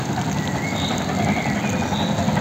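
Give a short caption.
Small birds chirping in woodland over a steady low rumble.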